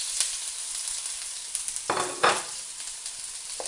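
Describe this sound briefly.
Minced ginger and garlic sizzling in hot oil in a wok on high heat, a steady hiss with light ticks as it is stirred.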